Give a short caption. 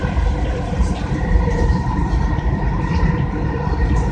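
Dubai Metro Red Line train running along its elevated track, heard from inside the carriage: a steady low rumble with faint steady tones above it.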